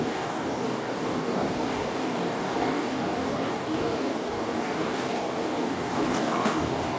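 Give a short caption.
Busy kitchen ambience: a steady hum and murmur with a few sharp metallic clicks and clinks as a spatula works the grilled fish off the wire grill rack.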